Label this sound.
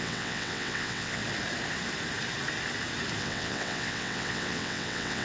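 background noise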